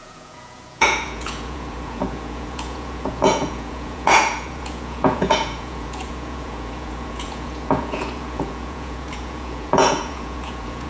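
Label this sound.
cutlery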